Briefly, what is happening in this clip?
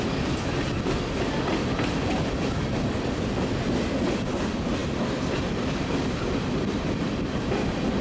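An empty coal train's hopper cars rolling past at a steady speed: a continuous rumble of steel wheels on rail, with wheels clicking over the rail joints.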